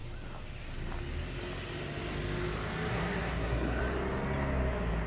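A car driving past on the street. Its engine and tyre noise build to a peak about three and a half to four and a half seconds in, then drop in pitch and fade as it goes by.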